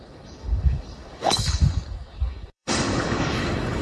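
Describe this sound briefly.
Two golf driver shots: each time the clubhead strikes a teed golf ball with one sharp crack.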